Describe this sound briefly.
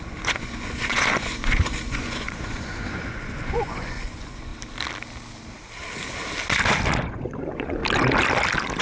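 Steady rush of wind and water spray around a slalom water skier being towed, with a few brief splashes and the faint steady hum of the towboat's engine.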